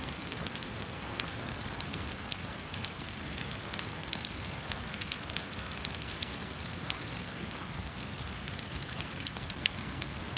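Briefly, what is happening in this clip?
Steady rain falling.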